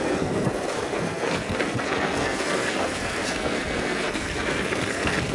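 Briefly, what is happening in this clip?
Wind buffeting the microphone of a camera riding on a moving fat bike, with gusty surges and lulls, over the steady rolling hiss of fat tyres on a packed snow trail.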